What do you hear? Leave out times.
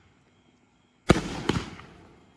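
Pyro Diablo 'Wild Hawg' 33-shot 500-gram fireworks cake firing.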